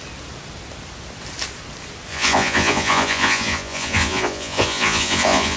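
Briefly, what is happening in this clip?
A plastic squeeze bottle squirting its contents into a dye bowl.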